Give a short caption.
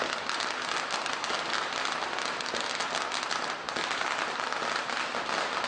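Many fireworks and firecrackers going off at once across the city, a dense, unbroken crackling and popping.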